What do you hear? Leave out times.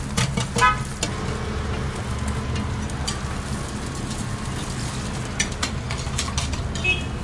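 Egg pancake batter sizzling as it fries on a hot griddle.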